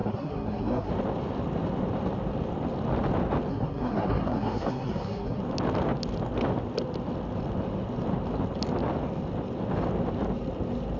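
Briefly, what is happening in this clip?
Wind rushing over the microphone of a camera on a racing bicycle at speed, with steady rolling and drivetrain noise underneath.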